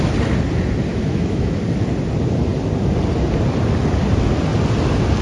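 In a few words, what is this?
ocean surf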